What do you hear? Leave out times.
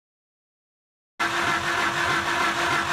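Mitsubishi Evo 4G63 engine cranking over on the starter without firing, its injectors switched off so the ignition timing can be set with a timing light.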